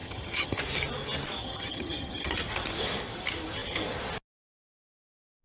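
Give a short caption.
Light clicks of a hand transfer tool and metal latch needles on an LK150 knitting machine bed as edge stitches are moved by hand to make an increase.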